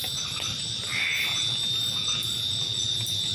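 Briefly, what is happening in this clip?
Night insects trilling steadily in a high continuous tone, with frogs calling now and then.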